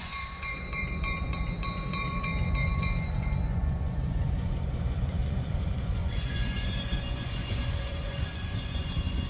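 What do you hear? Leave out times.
Freight train of covered hopper cars moving behind a diesel switcher locomotive: a steady low rumble of wheels on rail.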